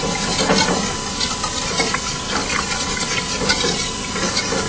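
Wire whisk stirring a sauce in an aluminium pot, giving light, scattered ticks and scrapes against the pot over a steady hiss.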